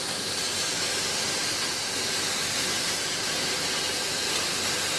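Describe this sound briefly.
Flatbed CO2 laser cutting machine running while it cuts acrylic sheet.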